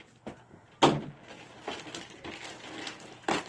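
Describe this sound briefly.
Plastic shipping bag being cut with scissors and crinkled as a boxed toy is pulled out of it. Two sharp knocks stand out.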